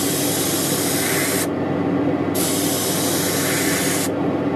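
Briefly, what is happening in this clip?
Primer being sprayed onto a metal part.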